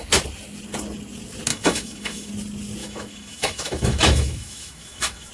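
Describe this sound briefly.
Scattered small clicks and taps of a pointed metal tool picking seeds out of a hand-held strawberry over a paper towel.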